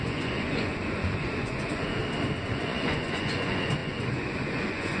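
R160B subway train running at speed, heard from inside the car: a steady, loud rumble of wheels on rail with a faint, steady high whine, as another subway train passes close alongside on the next track.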